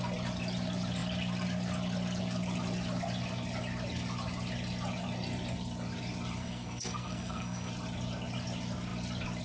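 Aquarium filter running faintly: a steady low hum with a light trickle and drip of water. There is one sharp click about six and a half seconds in.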